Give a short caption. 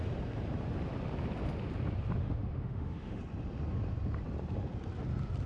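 Ride on an electric mountainboard over a gravel and dirt forest trail: wind buffeting the microphone over a continuous rumble of the wheels, with a faint whine that rises and falls with speed.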